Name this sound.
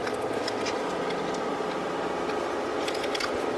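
hand tools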